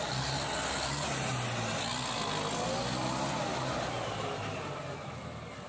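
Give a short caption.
Kubota M95 farm tractor's diesel engine working under load as it pulls a rotary tiller through heavy mud, its pitch rising and falling as the throttle changes.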